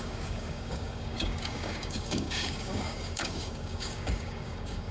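A few sharp clicks and knocks, about a second apart, over a steady low hum: the cab door latch and boots on the steps as someone opens the door and climbs into a tractor cab.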